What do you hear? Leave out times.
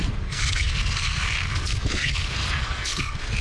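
Small hand shovel scraping and crunching through wet beach pebbles and gravel in repeated strokes, over a steady low rumble.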